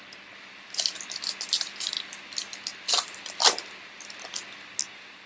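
Crinkling and crackling of a trading card pack's wrapper as baseball cards are handled, in a dense run of short crackles through the middle with a few separate clicks before and after.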